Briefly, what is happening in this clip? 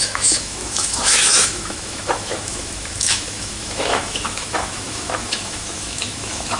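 Close-miked eating: wet chewing of hand-fed mouthfuls of rice with paneer gravy, with soft mouth clicks and a few louder smacks, over a low steady hum.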